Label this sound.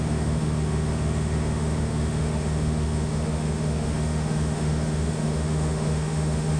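airplane engine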